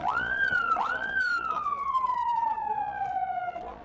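Emergency vehicle siren rising quickly in pitch twice, then sliding slowly and steadily down as it winds down.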